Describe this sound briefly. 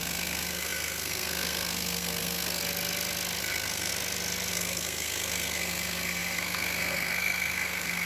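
A few faint clicks.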